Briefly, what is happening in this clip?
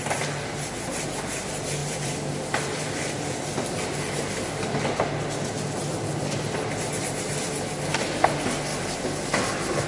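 Steady low machinery hum with scattered knocks, clatters and scraping as crabs and plastic crates are handled on a stainless steel sorting table; a few louder knocks stand out.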